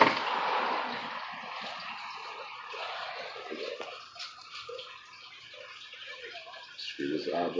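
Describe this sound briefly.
Cordless drill running in two short bursts.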